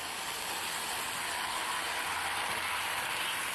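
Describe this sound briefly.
Model train diesel locomotives running on the track with a steady whirring rumble.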